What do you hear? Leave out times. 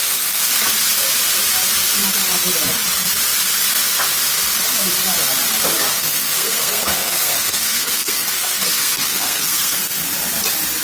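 Mung bean sprouts sizzling as they are stir-fried in a wok, with a metal ladle-spatula scraping and clinking against the pan.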